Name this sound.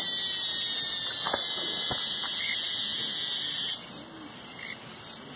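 cicada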